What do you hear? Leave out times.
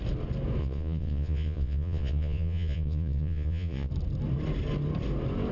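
Mitsubishi Lancer Evo 5's turbocharged 2.0-litre four-cylinder engine heard from inside the cabin, under hard acceleration. Its pitch climbs sharply several times as it revs up through the gears, over a steady low rumble of road noise.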